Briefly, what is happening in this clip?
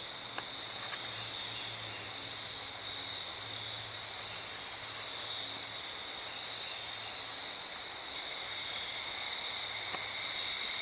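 Night insect chorus of crickets.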